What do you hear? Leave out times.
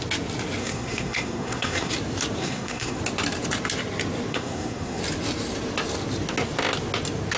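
A coffee-cup lid clicking, tapping and scraping on a vinyl tile floor as a cat bats at it.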